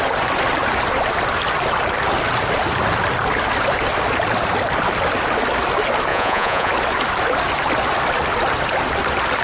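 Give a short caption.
Aquarium water trickling and bubbling steadily, with fine crackles throughout.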